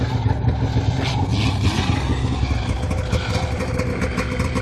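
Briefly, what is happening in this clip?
Arctic Cat F1100 turbo snowmobile, a turbocharged four-stroke three-cylinder, running steadily as it circles through deep snow.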